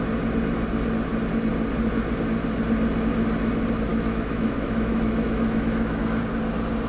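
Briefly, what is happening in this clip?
Steady low hum with a faint hiss, with no change while the knob is turned.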